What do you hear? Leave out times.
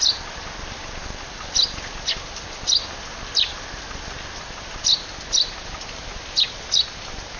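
Eurasian tree sparrow chirping over and over.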